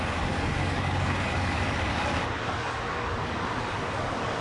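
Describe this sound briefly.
Steady rumble and rolling noise of a train moving through the station tracks.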